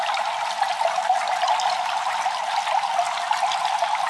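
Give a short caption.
A small stream of water pouring from a spout into a pool, a steady splashing trickle with no deep rumble.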